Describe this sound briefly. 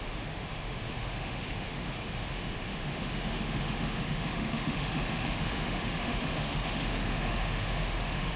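Empty autorack freight cars of a passing train rolling by.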